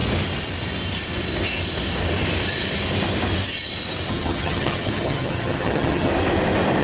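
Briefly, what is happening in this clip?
Empty ethanol tank cars of a freight train rolling past, a steady loud rumble of wheels on rail. High steady wheel squeals come and go over it, and there are a few sharp knocks of wheels over rail joints.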